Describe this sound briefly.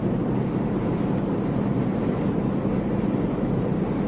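Steady traffic noise of trucks on a slushy, snowy highway: tyre and road noise with engine rumble, and wind.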